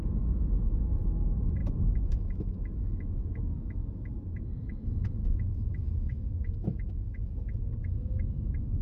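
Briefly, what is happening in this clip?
Steady road and engine rumble inside a moving car's cabin at about 30 to 40 mph.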